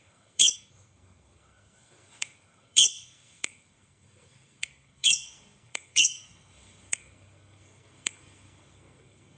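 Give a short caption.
Fischer's lovebird calling.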